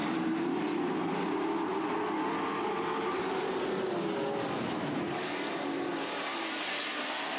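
A field of dirt-track race trucks running together, engines revving, with the pitch rising and falling as trucks go by.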